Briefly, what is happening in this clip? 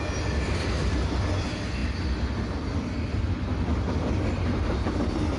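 Double-stack intermodal freight cars rolling past at speed: a steady rumble of steel wheels on rail, with faint short high-pitched wheel squeals now and then.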